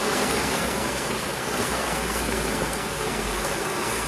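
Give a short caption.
Torrential rain pouring down, a dense steady hiss from a convective downpour falling at about an inch an hour.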